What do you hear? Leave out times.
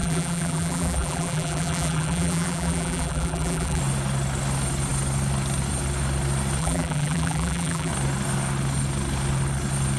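Agusta A109K2 helicopter running on the ground, its twin turboshaft engines and main rotor turning steadily: a low, even rotor drone with a thin, steady high turbine whine above it.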